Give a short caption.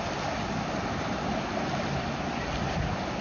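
Steady outdoor background noise: a low rumble and hiss, like wind on the microphone.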